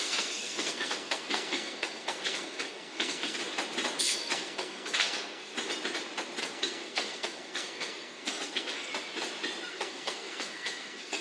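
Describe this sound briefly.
Container flatcars of a slow-moving JR Freight container train rolling past, their wheels clacking over rail joints, with a high metallic squeal from the wheels at times.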